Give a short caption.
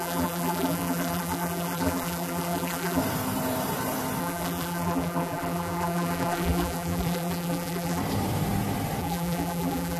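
Crankshaft grinding machine running steadily, its motor humming and coolant splashing on a Swift crankshaft.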